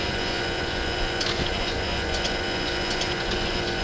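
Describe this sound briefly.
Steady low hum and whine of electrical and computer noise, with a few faint, scattered computer-mouse clicks.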